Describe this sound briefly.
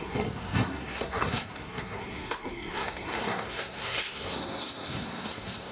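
International 4300 truck running flat out with a steady high drivetrain whine.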